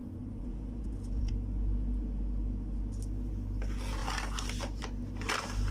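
Plastic toy kitchen pieces handled and pushed about on a cloth: a few faint clicks, then about four seconds in a couple of seconds of rustling and light plastic clatter, over a steady low hum.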